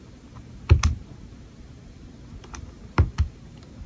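Keys of a TI-84 Plus graphing calculator being pressed: a few soft clicks, one about a second in and a quick pair a little after three seconds.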